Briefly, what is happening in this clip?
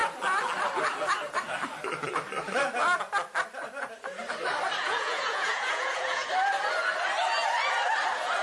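Laughter: chuckling and giggling in short bursts.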